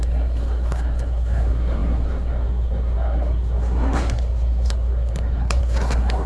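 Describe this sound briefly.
Pattern paper rustling and crinkling as taped paper pattern strips are handled and pulled up off a large sheet.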